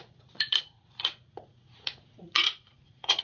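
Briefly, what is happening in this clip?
Wooden printing furniture blocks clacking against one another and the press bed as they are fitted in around the type: a string of sharp knocks.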